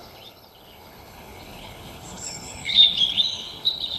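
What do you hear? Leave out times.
Birdsong over a steady outdoor hiss.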